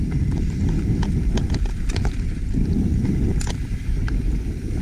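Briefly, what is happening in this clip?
Mountain bike ridden fast over rocky dirt singletrack: a steady low rumble of tyres and wind, with frequent sharp clicks and clatters as the bike rattles over rocks.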